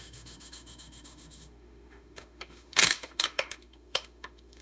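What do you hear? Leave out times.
CPM 3V steel knife blade stroked repeatedly across a Shapton Pro whetstone: a rapid, steady scraping rasp.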